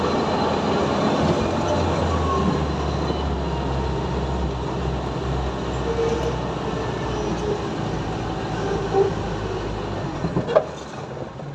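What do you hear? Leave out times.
Engine of a small fruit-bunch hauling vehicle running as it drives along a plantation dirt track.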